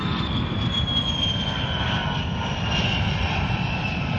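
Fighter jet engines: a steady roar with a high whine that slowly falls in pitch.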